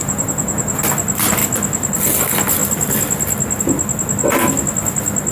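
A few sharp clicks and knocks from tools and parts being handled on a workbench, the loudest near the end, over a faint steady high-pitched whine.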